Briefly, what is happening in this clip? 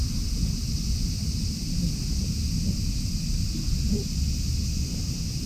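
A steady, high-pitched chorus of cicadas, with a low wind rumble on the microphone.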